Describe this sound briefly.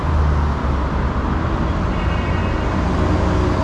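Busy city street traffic: engines and tyres passing steadily.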